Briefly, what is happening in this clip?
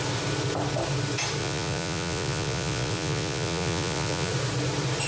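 Dishes and utensils clinking and knocking on a kitchen counter several times.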